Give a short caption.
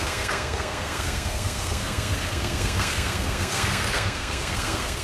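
Loaded coal hopper cars of a freight train rolling past: a steady rumble and hiss of steel wheels on rail, with a few sharper clicks now and then and a low steady hum underneath.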